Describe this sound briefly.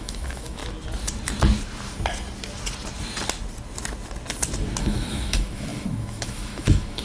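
Football trading cards being handled and slid one behind another in the hands, a run of soft clicks and rustles with a few sharper ticks.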